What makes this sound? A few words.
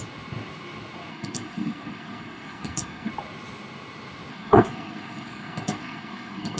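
computer mouse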